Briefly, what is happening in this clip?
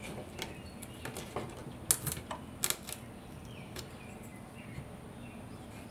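Light taps and scratches of a pencil and a small hand tool on a wooden board.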